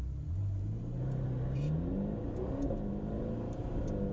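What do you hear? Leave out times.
Ferrari Portofino's 3.9-litre twin-turbo V8, heard from inside the cabin, idling with a steady low drone.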